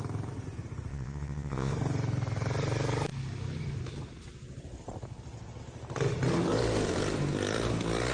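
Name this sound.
motorcycle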